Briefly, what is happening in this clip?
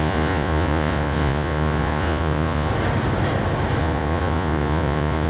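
Double-decker bus heard from inside the lower deck while under way: a loud, steady drone from the engine and drivetrain.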